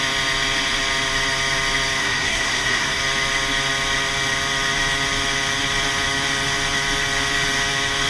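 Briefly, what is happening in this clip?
Ported GT5 two-stroke motorized-bicycle engine running at high, steady revs under way.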